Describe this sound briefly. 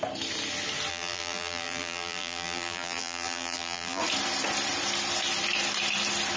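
Masala-coated sardines frying in hot coconut oil.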